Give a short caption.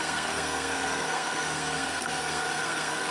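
Outrigger boat's engine running steadily under way, with water rushing past the hull.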